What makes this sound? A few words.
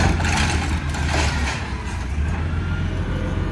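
garbage truck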